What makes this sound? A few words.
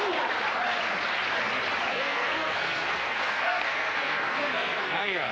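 audience applause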